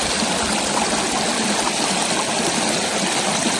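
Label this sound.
stream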